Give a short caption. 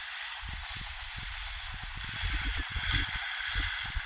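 Wind rushing over an action camera's microphone with scraping of packed snow underfoot as the wearer slides down a groomed ski slope.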